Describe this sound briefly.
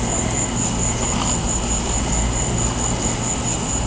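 Insects trilling steadily in a high, continuous pulsing chorus over a faint low hum.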